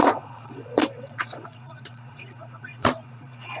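A few short knocks and clicks from handling at a desk, the sharpest one about three seconds in, over a steady low electrical hum.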